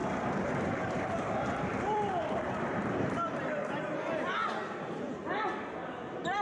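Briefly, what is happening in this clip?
Shouts and yells from the wrestlers and crowd in a hall.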